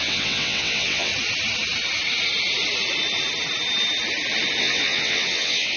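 A 455CNC automatic circular saw for aluminium billets running: a steady, even rushing hiss with a faint thin whine about halfway through.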